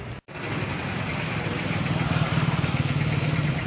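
A motor vehicle engine running with a steady low rumble that grows gradually louder, as if coming closer. The sound cuts out briefly just under half a second in.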